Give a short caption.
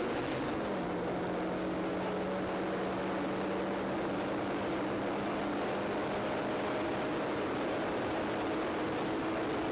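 Mazda MX-5 race car's four-cylinder engine heard from inside the cockpit, running hard at high revs with road and wind noise.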